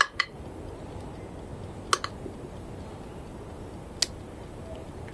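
Spoon clicking against cookware while ladling tomato sauce into a baking dish: two quick double clicks, then a single click about four seconds in.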